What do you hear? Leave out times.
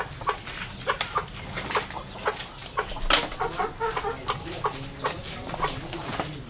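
Chickens clucking, over many short, sharp crackles and ticks from a wood fire catching in a brick stove.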